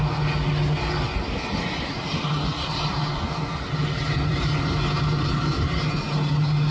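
Jet engines of a Boeing 777-300 coming in to land, a steady loud rushing drone with an uneven low rumble beneath it.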